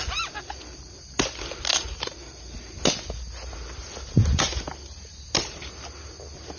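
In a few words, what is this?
knocks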